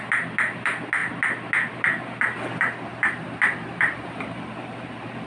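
A person clicking their tongue in an even rhythm, about three clicks a second, to call a pet rose-ringed parakeet; the clicks grow fainter and stop about four seconds in.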